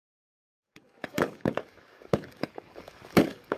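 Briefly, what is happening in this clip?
Scattered blank rifle fire in a mock battle: single sharp cracks at irregular intervals, some close and some farther off.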